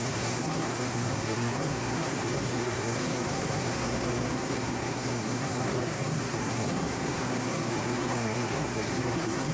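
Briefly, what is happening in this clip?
Mori Seiki NH5000 horizontal machining center running, a steady whirring hum of its motors, pumps and fans with a thin steady high whine over it.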